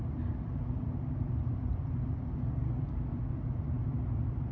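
Steady low outdoor rumble with a faint hum, with no distinct splashes or calls standing out.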